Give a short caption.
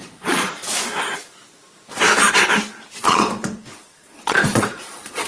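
A small Yorkshire terrier barking and growling in several bursts with short pauses between, worked up in feisty play.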